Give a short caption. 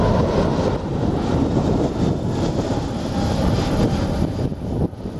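Four-engine Airbus A380 jet at takeoff power, climbing out.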